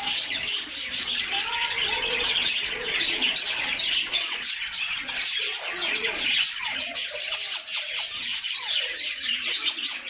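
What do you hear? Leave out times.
A group of caged canaries chirping and twittering over one another in a dense, unbroken chorus.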